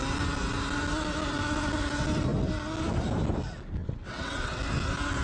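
Electric dirt bike's motor whining under throttle over the rumble of wind and knobby tyres on a sandy track. The whine climbs in pitch about two seconds in, drops away briefly around four seconds as the throttle is rolled off, then picks up again.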